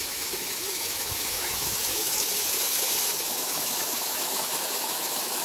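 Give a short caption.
Spring water running steadily in a shallow stream, with a constant rushing trickle.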